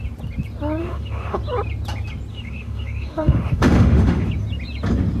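Domestic hens clucking and chirping close by, with a couple of short, louder calls about a half and one and a half seconds in, and a brief rustle near the middle.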